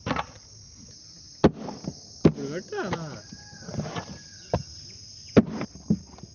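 Big tuna being chopped and cut up, about six sharp knocks at irregular intervals, over a steady high chirring of insects.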